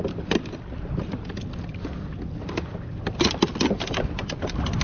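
Kayak on the water with a steady low rumble of wind and water, broken by a few sharp clicks and knocks, most of them bunched about three and a half seconds in.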